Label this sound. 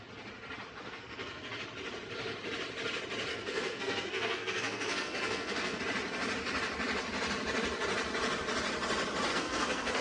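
steam train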